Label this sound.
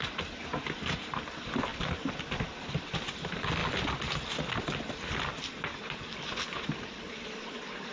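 kittens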